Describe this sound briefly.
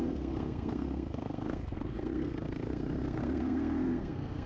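KTM 350 EXC-F single-cylinder four-stroke dirt bike engine being ridden, revving up and down.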